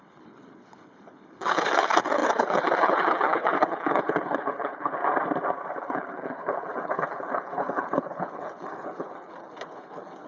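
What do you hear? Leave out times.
Thunder from a close lightning strike.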